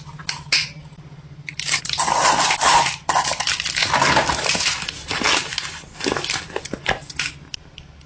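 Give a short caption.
Crinkling and crackling of a plastic candy wrapper as a Minions candy cone is torn open and its small wrapped sweets are handled, in quick sharp crackles with denser rustling stretches.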